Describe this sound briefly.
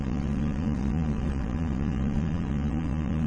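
JCB JS160LC tracked excavator's diesel engine running steadily while the upper body slews round and the boom and bucket are moved.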